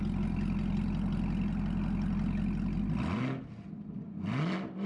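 2018 Camaro ZL1's supercharged 6.2 L LT4 V8 idling steadily through a Corsa Extreme+ NPP cat-back exhaust. About three seconds in it gets three quick throttle blips, each rev rising and dropping back.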